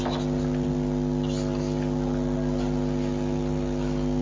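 Steady electrical mains hum in the recording, with a couple of faint marker strokes on a whiteboard within the first two seconds.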